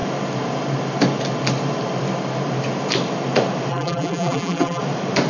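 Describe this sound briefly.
Playing cards being dealt one at a time onto a cloth-covered table: sharp card snaps coming in pairs, about eight in all, over a low steady hum.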